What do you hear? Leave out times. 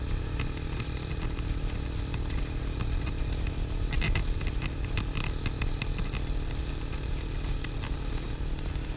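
Suzuki motorcycle engine running steadily at a cruise, heard from the rider's seat.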